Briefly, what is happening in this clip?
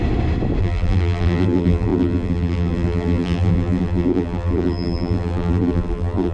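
A Nishitetsu electric commuter train approaches and pulls in along the platform.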